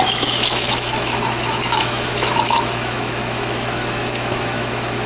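Strawberry juice poured from a plastic bottle into a metal cocktail shaker: a steady stream of liquid splashing into the tin.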